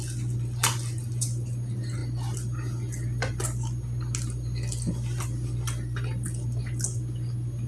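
A person chewing a mouthful of food close to the microphone, with irregular wet mouth clicks and smacks, over a steady low hum.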